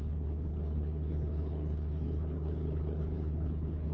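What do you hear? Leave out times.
Cabover Peterbilt 362 semi truck's diesel engine droning steadily at highway cruise, heard from the truck, with road noise under it.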